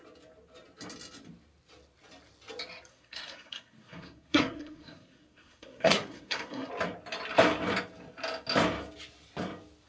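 Steel band saw table being set in place: a string of irregular metal clunks and scrapes, the hits leaving a short metallic ring.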